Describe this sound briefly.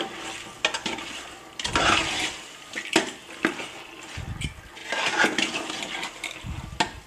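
A steel spoon stirring chicken through thick, wet masala in an aluminium pot, mixing in the salt: irregular squelching, sloshing strokes with sharp clinks and scrapes of the spoon against the pot.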